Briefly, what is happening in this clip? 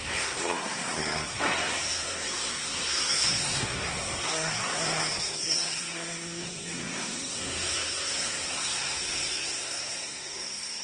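Electric GAUI Hurricane 550 RC helicopter in flight: the motor and rotors whine with several tones that rise and fall in pitch as it manoeuvres, over a whoosh from the 550 mm main rotor blades that swells and fades.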